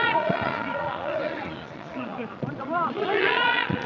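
Football players shouting and calling to one another on the pitch, several voices overlapping, with a few sharp thuds from the ball being kicked.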